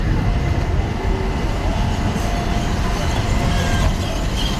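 Outdoor street ambience on a town road: a steady, heavy low rumble with faint traffic noise.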